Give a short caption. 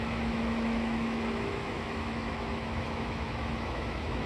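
Seibu 2000 series electric train running at a steady speed: a constant rumble of the wheels on the rails, with a steady low hum that drops out briefly a few times.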